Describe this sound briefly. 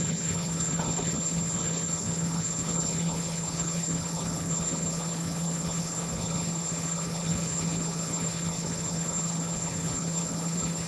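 Haas VF-7/40 vertical machining center's 10,000 rpm spindle running at speed, just spun up: a steady high-pitched whine over a low hum.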